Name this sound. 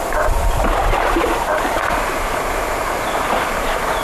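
ambience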